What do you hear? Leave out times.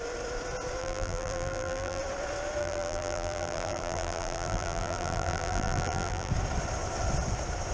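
Brushless outrunner motor of a modified Razor E300 electric scooter whining under way.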